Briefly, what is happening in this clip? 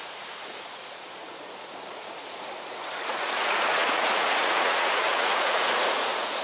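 Heavy surf crashing against concrete tetrapods and rocks on a rough winter sea, with the wash of foam between. About four big crashes swell up and die away.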